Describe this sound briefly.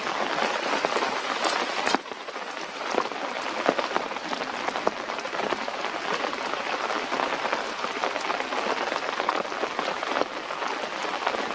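Steady rain falling on forest foliage and rock, with many individual drops ticking sharply close by.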